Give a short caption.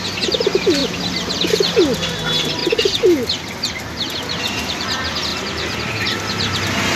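Jacobin pigeons cooing again and again, each coo a short falling note, over a constant chatter of small birds chirping.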